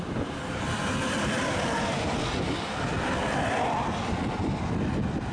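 Semi trucks passing on a highway: steady tyre and engine noise from the traffic, swelling as a tractor-trailer goes by about midway.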